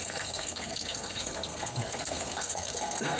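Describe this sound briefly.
Liquor being poured from a bottle, a steady splashing trickle with a few sharp knocks of the bottle.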